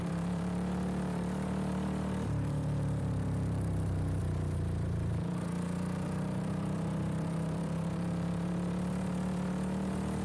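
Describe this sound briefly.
Royal Enfield Classic 350's single-cylinder engine running through an aftermarket King Cobra silencer, a loud, deep exhaust note while the bike is ridden, its pitch shifting several times as it changes speed.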